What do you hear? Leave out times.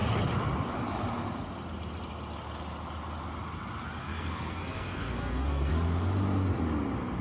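Road traffic: cars passing close by one after another. Several can be heard accelerating away, their engine pitch climbing and dropping back at each gear change.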